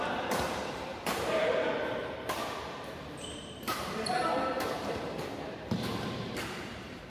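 Badminton rackets striking a shuttlecock in a fast doubles rally: about a dozen sharp hits, a little under a second apart, echoing in a large hall.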